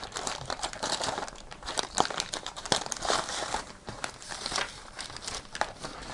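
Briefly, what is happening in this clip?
Clear plastic zip-lock bags crinkling and rustling as they are handled, opened and emptied, with scattered light clicks throughout.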